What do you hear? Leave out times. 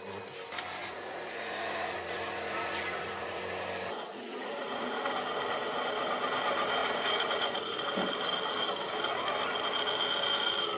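A power tool running on wood in several short stretches, each starting or stopping abruptly.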